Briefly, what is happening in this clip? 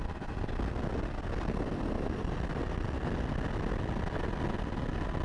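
Royal Enfield Interceptor 650's parallel-twin engine running at a steady road speed under heavy wind rush on the microphone.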